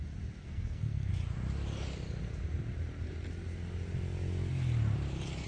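Engine of a passing motor vehicle, a low hum that grows louder to a peak about four and a half seconds in, then begins to fade.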